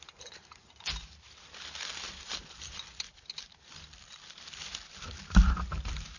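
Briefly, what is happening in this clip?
Dry fallen leaves crackling and crunching as hands and a short digging tool work in the leaf litter to bed a dog-proof raccoon trap.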